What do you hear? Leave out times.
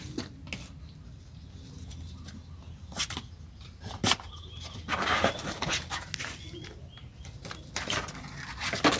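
Kittens scrambling about, with irregular rustles and scrapes as their paws and bodies brush the woven plastic tarp and scratch on the concrete floor.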